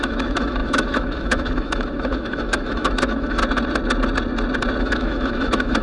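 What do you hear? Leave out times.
Wind rushing over a bicycle-mounted camera's microphone, with the rumble and rattling clicks of the bike rolling over pavement.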